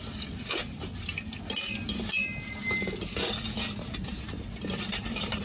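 Peeled hard-boiled eggs being turned by hand in a stainless steel bowl, clinking and knocking against the steel every second or so, with a short faint ring near the middle.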